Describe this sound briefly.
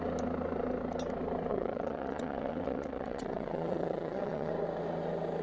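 Helicopter hovering close overhead.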